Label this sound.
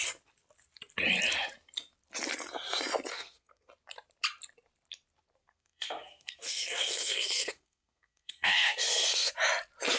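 chewing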